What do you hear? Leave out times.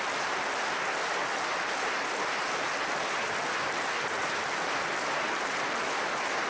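A concert-hall audience applauding steadily and continuously.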